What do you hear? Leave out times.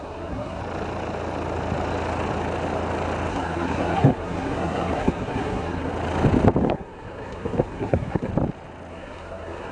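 Light aircraft's piston engine droning, with gusts of wind buffeting the microphone over the first two-thirds.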